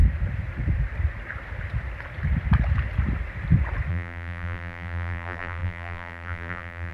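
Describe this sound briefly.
Water sloshing and low, irregular thumps as a square lift net on a bamboo frame is lowered into a pond.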